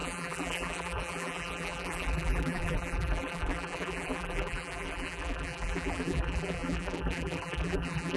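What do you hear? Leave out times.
Heavy rain pouring down, a loud dense hiss that never lets up.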